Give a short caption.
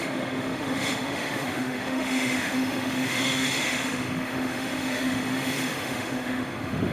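Double-deck electric suburban train running past on the tracks with a steady hum.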